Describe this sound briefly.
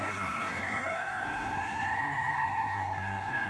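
Tower ladder fire truck's diesel engine rumbling as it pulls away and accelerates.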